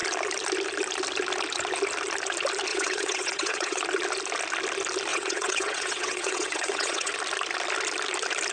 Soundscapes > Nature
Recorded with Zoom H5 in a forest in switzerland